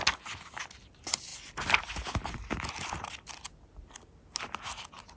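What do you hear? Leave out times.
Pages of a prayer book being leafed through: a run of faint, irregular paper rustles and flicks while searching for a place in the book.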